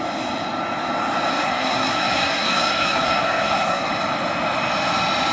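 F-35A Lightning II's F135 turbofan engine running at taxi power: a steady high whine over a rushing hiss, growing a little louder about a second in as the jet taxis closer.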